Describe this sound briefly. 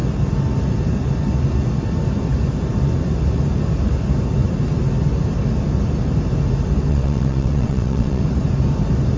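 Steady cabin noise of an Embraer E190-E2 climbing out, heard from a window seat beside its Pratt & Whitney PW1900G geared turbofan: a low engine drone and rushing airflow.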